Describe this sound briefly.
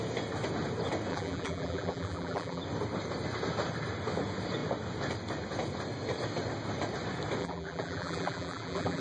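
Freight cars of a passing freight train rolling by: a steady rumble and rattle of car wheels on the rails, with frequent clicks and knocks as the wheels cross rail joints.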